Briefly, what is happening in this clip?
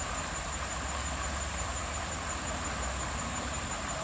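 Fast-flowing river running over shallow riffles: a constant, even rushing of water, with a thin, steady high-pitched whine above it.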